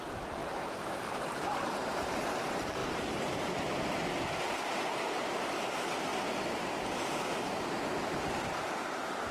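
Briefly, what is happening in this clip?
Ocean surf washing in, rising and falling in slow swells, with wind rumbling on the microphone.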